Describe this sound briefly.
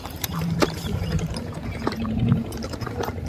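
Footsteps and brushing through grass on a dirt bank, with small clicks from handling a baitcasting rod and reel.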